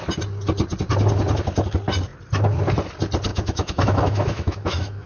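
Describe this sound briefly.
Cleaver chopping on a wooden cutting board.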